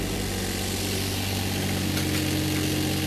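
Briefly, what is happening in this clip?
Hitachi 30Z mini excavator's diesel engine running steadily under hydraulic load as the machine slews.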